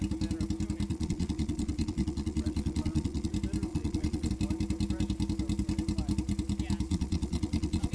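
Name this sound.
motorcycle engine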